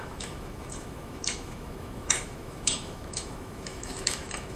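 Close-miked eating sounds: about half a dozen sharp, scattered clicks and small crackles as meat is pulled from a king crab leg shell and bitten.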